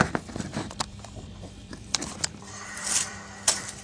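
A few clicks and knocks of handling in the first second, then masking tape being peeled and torn off a resin-cast knife handle blank, with short rasping tears about three and three and a half seconds in.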